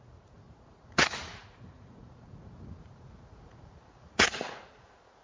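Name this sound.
suppressed pistol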